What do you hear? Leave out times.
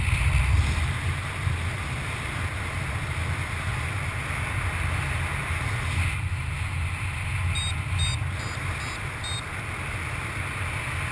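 Airflow rushing over the microphone of a paraglider in flight.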